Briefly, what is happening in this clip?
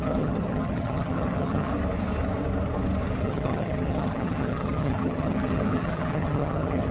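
Coastguard search-and-rescue helicopter, an AgustaWestland AW189, hovering: a loud, steady rotor and turbine sound with an even, fast beat from the rotor blades.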